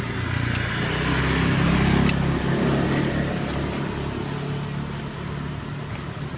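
A motor vehicle passing on the road, its engine hum swelling to a peak about one and a half seconds in and then fading away.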